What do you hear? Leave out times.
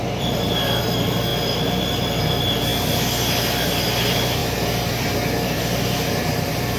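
Workshop machine running steadily with a hum.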